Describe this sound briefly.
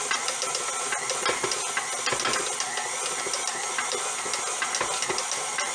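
KitchenAid Classic stand mixer running steadily with its dough hook, kneading soft naan dough in the steel bowl. The motor gives a steady whine and hiss.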